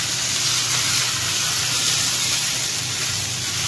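Jalar appam batter sizzling steadily as it is piped in thin loops onto a hot, greased dosa tawa.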